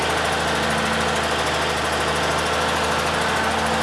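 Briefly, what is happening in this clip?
Diesel engine of a 1950s Euclid off-road dump truck running steadily as the truck drives, heard from inside the cab.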